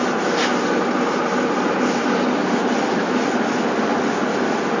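Whiteboard eraser rubbing across a whiteboard, wiping off marker writing in repeated strokes.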